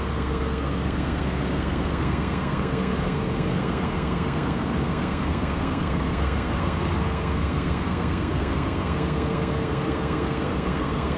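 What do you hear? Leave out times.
Loud, steady engine-room din of running marine diesel machinery, with a Wärtsilä in-line diesel engine running up close.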